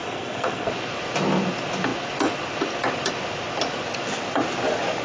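Light, irregular clicks and taps from a Singer sewing machine's built-in needle threader and needle-area parts being worked by hand, as the threader is tried again on the needle. Sharpest clicks come about two and a half, three and four and a half seconds in.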